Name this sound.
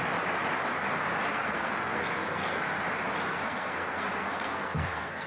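audience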